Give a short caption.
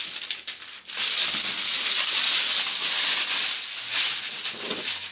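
Plastic wrapping being torn and crinkled off a cardboard gift box by hand.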